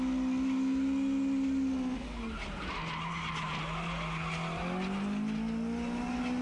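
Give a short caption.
Toyota AE86 Corolla drift car's engine held high in the revs with tyres skidding.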